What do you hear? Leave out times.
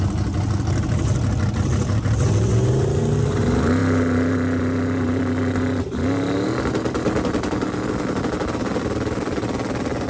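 Twin-turbo big-block V8 of a drag-racing Camaro idling at the starting line.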